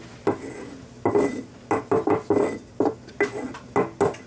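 Wooden spoon stirring thick sourdough starter in a glass jar, mixing in fresh flour and water. The spoon knocks against the glass a dozen or so times in quick, irregular strokes, each knock with a short glassy ring.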